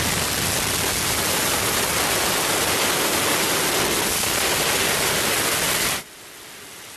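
A demolished stadium grandstand collapsing just after the implosion blast: a loud, steady rumble of falling debris. It drops off sharply about five and a half seconds in to a much quieter hiss.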